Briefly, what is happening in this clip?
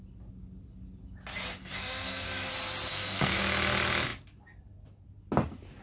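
Cordless drill driving a pocket-hole screw into a wooden door frame: a short blip.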